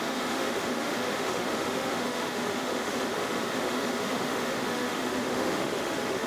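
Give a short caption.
Steady engine and propeller drone of a light aircraft heard from inside its cabin in flight.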